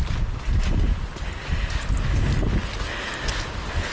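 Wind buffeting the microphone in irregular gusts, a low rumble that rises and falls.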